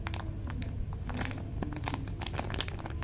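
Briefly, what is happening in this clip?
Clear plastic bag crinkling as it is handled and turned over.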